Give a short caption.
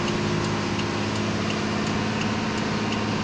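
Truck engine running under way, heard from inside the cab, with a steady drone and road noise.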